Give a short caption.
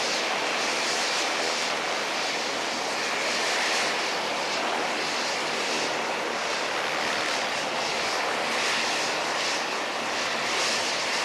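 UH-1Y Venom helicopter running on the ground: its twin turboshaft engines and four-blade main rotor turning at ground idle make a steady, even, loud noise.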